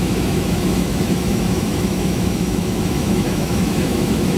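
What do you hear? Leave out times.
Cabin noise of a Boeing 737-800 heard from a window seat beside the engine: its CFM56-7B turbofans and the airflow make a steady loud rush with a constant low hum as the jet descends on approach.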